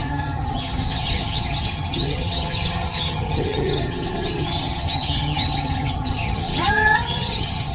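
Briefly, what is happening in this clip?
Two cats yowling at each other.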